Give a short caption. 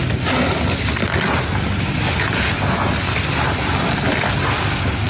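Crackers being roasted in hot sand inside a metal drum over a wood fire, stirred with a metal rod: a steady rain-like hiss of sand, thick with small clicks and rattles as the crackers tumble.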